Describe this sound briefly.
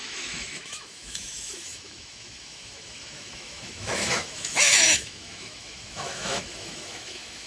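Pneumatic automatic cable tie gun firing on compressor wiring.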